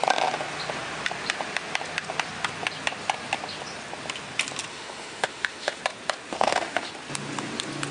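Plastic toy kitchen play: a toy knife tapping and clacking on plastic toy vegetables, which are dropped into a plastic bowl. Irregular light clicks and knocks, several a second at times.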